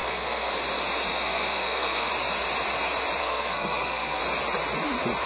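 Barn owl nestlings hissing together, a steady rasping hiss. A brief low pitched sound comes near the end.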